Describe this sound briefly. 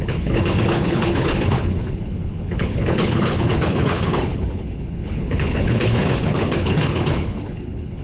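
Empty covered hopper cars of a freight train rolling past at close range.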